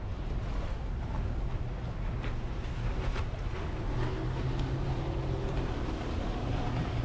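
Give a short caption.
Boat engine droning steadily while under way, with water splashing past the hull and wind buffeting the microphone.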